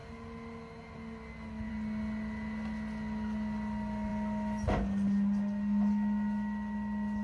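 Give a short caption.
Mack McNeilus rear-loader garbage truck's engine running with a steady drone at raised speed.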